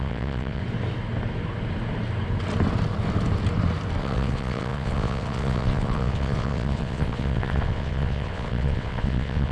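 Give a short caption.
Steady low wind rumble on the microphone with tyre noise from a bicycle and child trailer rolling along a paved path.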